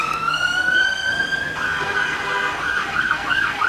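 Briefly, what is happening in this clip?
Sirens of UK emergency vehicles (an ambulance, a police car and a fire engine) responding in turn.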